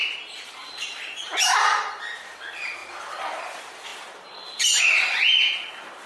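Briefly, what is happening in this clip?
Parrots calling.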